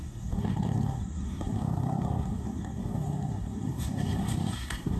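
A domestic cat purring, the purr swelling and fading in cycles a little under a second long. One brief click about five seconds in.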